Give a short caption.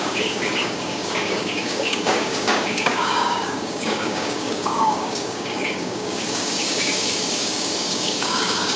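Eating at a table: chopsticks and ceramic bowls clinking, with sips from a bowl held to the mouth, over a steady background hiss like running water.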